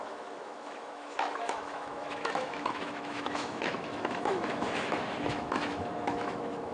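Tennis balls being struck by rackets and bouncing on the court during a doubles rally: a run of sharp knocks from about a second in, with players' footsteps between them.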